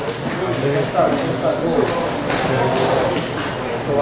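Indistinct voices of several people talking and calling out in a large hall, with a few sharp knocks.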